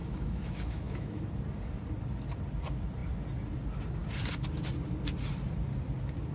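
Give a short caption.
Crickets trilling steadily and high-pitched over a low rumble. Faint scattered clicks and scrapes come from a deburring tool being turned inside the cut end of a copper line-set tube.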